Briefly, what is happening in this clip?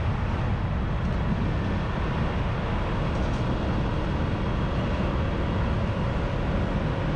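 Motorbike on the move: a steady low rush of wind and road noise with the engine running underneath.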